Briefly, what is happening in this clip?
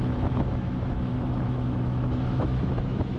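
Motorcycle engine running at a steady cruise, with wind rushing over the microphone.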